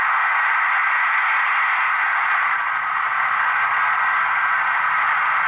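Sound-fitted Bachmann Class 55 Deltic model locomotive, with a LokSound 3.5 decoder running Oliva's Trains sound file, playing its twin Napier Deltic diesel engine sound through a small bass-reflex speaker in the fuel tank while standing still: a steady, hissy engine drone.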